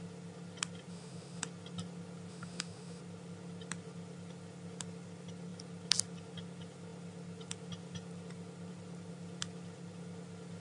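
A chick tapping at its eggshell from inside while hatching: about ten sharp, irregular clicks, the loudest about two-thirds of the way through, over a steady low hum.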